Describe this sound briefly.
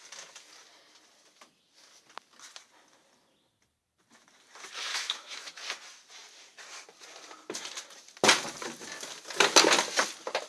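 Crunching footsteps and scraping on debris and leaf litter, with a few sharp knocks.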